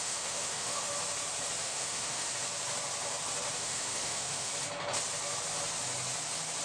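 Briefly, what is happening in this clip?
Gravity-feed paint spray gun hissing steadily as it sprays clear coat onto a motorcycle body panel.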